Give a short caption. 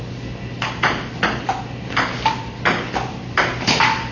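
Table tennis rally.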